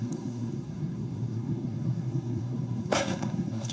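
A stack of ten small magnet pellets dropped down a white tube through a wire coil lands with one sharp clack about three seconds in, ringing briefly after. A fainter click follows near the end, and a soft click comes right at the start.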